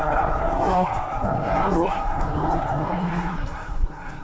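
A car drifting: its engine revs up and falls back over and over as the driver works the throttle, with tyres squealing and skidding on the tarmac.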